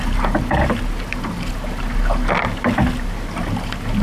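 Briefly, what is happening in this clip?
Racing kayak being paddled: the paddle blades enter and leave the water in a series of short splashes at uneven spacing, over a steady low hum.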